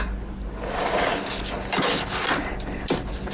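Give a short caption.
Sheets of paper being rustled and shuffled on a desk, with scattered small knocks and clicks.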